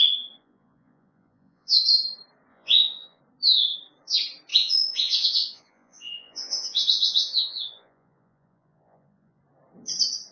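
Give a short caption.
European goldfinch calling.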